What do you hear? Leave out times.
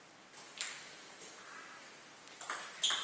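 Table tennis rally: the plastic ball clicking sharply off the rubber bats and the table.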